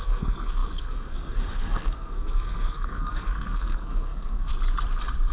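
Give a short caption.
Water splashing and sloshing around a stand-up paddleboard with irregular paddle strokes, over a steady low rumble.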